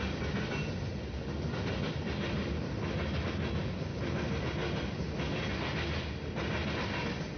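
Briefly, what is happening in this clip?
Freight train of tank cars, covered hoppers and boxcars rolling past, wheels clicking over the rail joints in a steady clickety-clack over a constant low rumble.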